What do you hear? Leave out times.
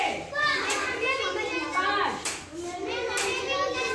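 Several children's voices talking and calling out at once, a steady overlapping chatter.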